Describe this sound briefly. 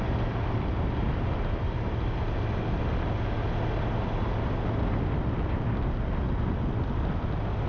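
Steady wind rushing over the microphone of a moving rider, with road noise underneath.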